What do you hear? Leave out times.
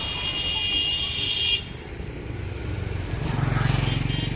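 Street traffic.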